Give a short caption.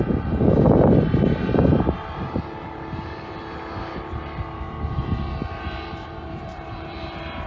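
Paramotor engine and propeller droning steadily overhead, a distant airborne hum.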